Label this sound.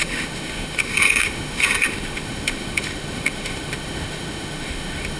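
ski gear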